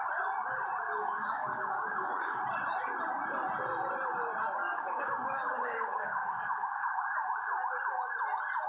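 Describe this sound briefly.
Fire engine siren sounding continuously in a fast warble.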